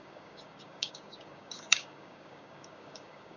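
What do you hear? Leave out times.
Sharp little clicks and taps of alligator clip leads being handled and clipped onto a phone circuit board.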